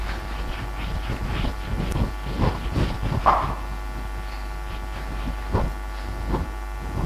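Marker pen writing on a whiteboard: a run of short, irregular scratchy strokes, busiest in the first half and again near the end, with the loudest stroke about three and a half seconds in. A steady mains hum runs underneath.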